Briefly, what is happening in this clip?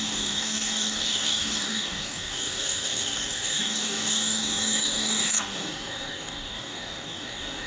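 Pegas scroll saw with a number 9 blade running, cutting through a small block of buckeye.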